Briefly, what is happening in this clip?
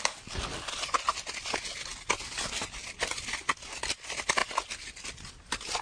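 Bubble wrap crinkling and crackling as it is pulled open and unfolded by hand, with many small sharp crackles throughout.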